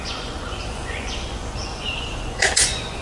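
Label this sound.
bird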